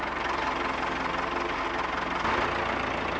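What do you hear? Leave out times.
Tractor engine running steadily with a low, knocking chug.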